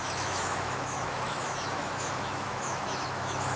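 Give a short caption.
Small birds chirping.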